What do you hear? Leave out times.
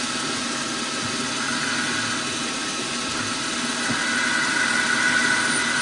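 Milling machine running with a steady motor hum.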